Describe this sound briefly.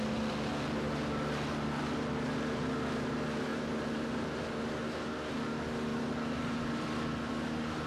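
Speedboat engine running at speed, a steady drone with the rush of water and wind along the hull.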